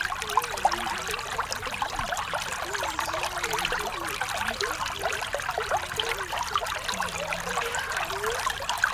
Walhain, Belgique - The river Orne
Recording of the river Orne, in a pastoral scenery. The Sart stream and the camping d'Alvaux ambience.
Recorded with Audioatalia microphones in front of the water.
10 April 2016, 16:30